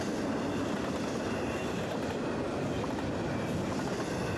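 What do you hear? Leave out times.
Double-stack intermodal freight train rolling past: a steady rumble and clatter of wheels over the rails, with brief high wheel squeals now and then.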